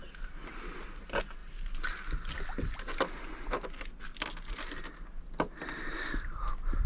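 Gloved hands handling a mesh landing net on a boat's deck: the net rustles and there are scattered light clicks and taps throughout.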